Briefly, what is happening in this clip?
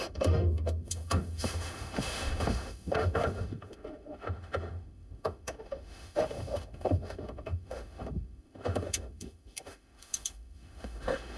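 Hands working a fuel pump's small hose and metal fittings back into place in the tank access hole: scattered clicks, light metallic rattles and rubbing.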